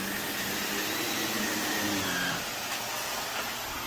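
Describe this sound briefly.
Shark upright vacuum running steadily as it is pushed over carpet.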